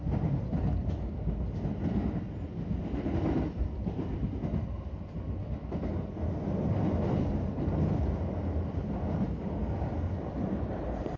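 Steady rumble of a 225-series electric train running at speed, heard from inside the carriage, with a few faint knocks of wheels over rail joints. It cuts off suddenly near the end.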